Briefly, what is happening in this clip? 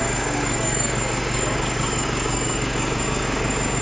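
Willys jeep's electric winch pulling the jeep up a muddy bank, a steady motor drone over the jeep's engine running at idle.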